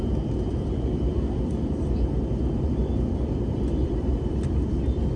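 Airliner cabin noise during descent: a steady, deep roar of engines and rushing air, with a faint high whine held steady throughout.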